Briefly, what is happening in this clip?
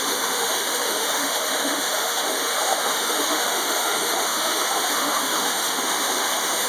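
Underground cave waterfall: water pouring down and splashing onto rock, a steady unbroken rush of water.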